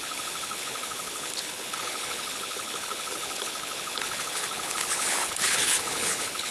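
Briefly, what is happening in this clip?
Mostly near silence, with a few faint small clicks and scratchy rustles as fingers and a small screwdriver press a plastic part into a die-cast toy body.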